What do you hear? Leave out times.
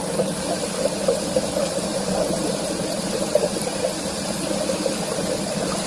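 Mountain river flowing and gurgling over rocks: a steady rush of water with constant quick little splashes.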